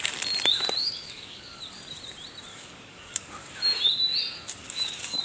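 A bird singing two high phrases, the first about half a second in and the second near the middle, each rising onto a note and holding it. Under them are rustling and occasional snaps of undergrowth as young fern fronds are picked by hand.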